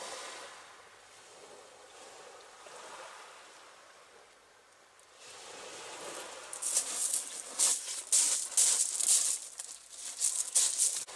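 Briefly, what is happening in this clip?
Surf washing on the shore.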